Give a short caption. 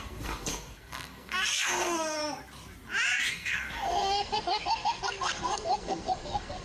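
Baby laughing.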